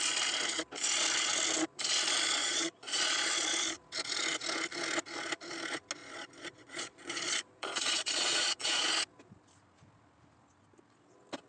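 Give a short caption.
A turning tool cutting the face of a dogwood bowl as it spins on a wood lathe: a scraping cutting noise in many short passes broken by brief gaps.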